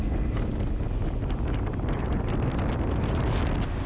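Outboard motor running at high throttle on a small bass boat at speed, under heavy wind buffeting on the microphone and water rushing past the hull.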